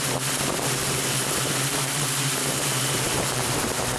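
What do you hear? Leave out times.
Multirotor drone's electric motors and propellers running close to the microphone: a steady buzzing hum whose pitch wavers as the motors adjust speed, mixed with wind noise on the microphone.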